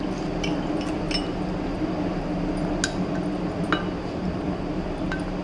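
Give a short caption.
Metal spoon clinking against a glass bowl while custard powder is stirred into milk to dissolve it without lumps. The clinks are irregular and ringing, some in quick clusters, over a steady low hum.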